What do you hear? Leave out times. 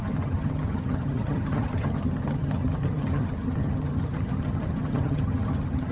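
A car driving in the rain: a steady low rumble of engine and road with a constant hum, under the hiss of rain.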